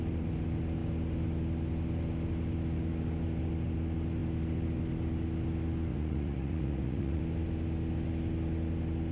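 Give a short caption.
Piper PA-28's piston engine and propeller running steadily at cruise power, a constant even drone heard from inside the cockpit.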